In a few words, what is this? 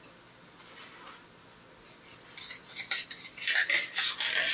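plastic sign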